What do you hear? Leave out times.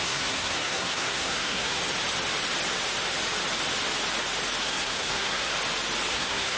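City plaza water fountain.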